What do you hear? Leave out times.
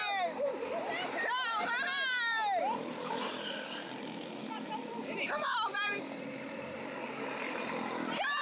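A pack of quarter midget race cars' small Honda engines running on the oval, rising and falling in pitch as the cars take the corners, with people shouting and talking in the stands.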